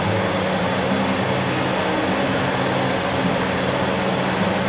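Steady rushing noise of a high-pressure gas wok burner and hot oil bubbling in a large wok of frying keria, with a faint low hum underneath.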